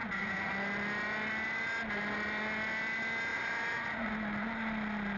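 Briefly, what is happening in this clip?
TM K9B 125cc two-stroke shifter kart engine running hard on track, heard from onboard the kart. Its pitch climbs and drops over and over as it accelerates and backs off through the corners.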